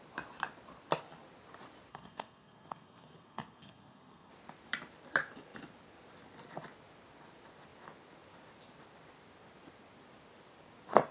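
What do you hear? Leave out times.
Wooden toy train track pieces being handled and fitted together: scattered light clicks and knocks of wood on wood at irregular intervals.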